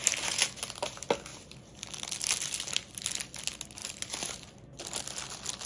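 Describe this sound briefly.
Thin clear plastic wrapping on a rolled diamond-painting canvas crinkling as it is handled and pulled off, in uneven bursts with a few sharper crackles.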